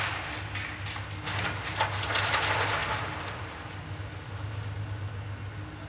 heavy construction work at sea plane hangar